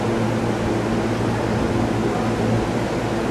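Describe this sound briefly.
JR East E231 series suburban train standing at a platform, its onboard equipment and rooftop air conditioners giving a steady hum with a few steady low tones.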